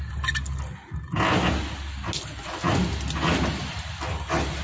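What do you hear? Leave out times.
Water draining out of the open end of a grey plastic pipe and splashing on a metal roof, over a low steady rumble, with the splashing swelling louder in a few bursts. The line is being emptied to replace a faulty one-way check valve on a solar water heater.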